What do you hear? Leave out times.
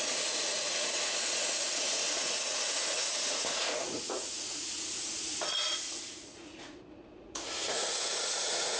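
Handheld plasma cutter cutting steel: a loud, steady hiss of arc and compressed air.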